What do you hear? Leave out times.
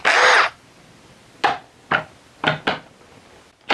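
A few light clicks and knocks from handling the tool.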